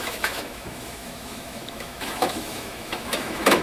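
Canon MAXIFY MB2020 inkjet printer running its first-setup maintenance cycle while it cleans the printhead: a steady low mechanical whir, with three short clicks, the loudest near the end.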